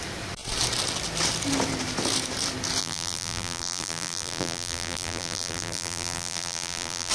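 Thin plastic bag crinkling and rustling as fresh damask rose petals are shaken out of it onto a cloth, with the light patter of petals dropping.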